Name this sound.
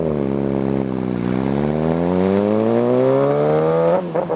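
motorcycle engine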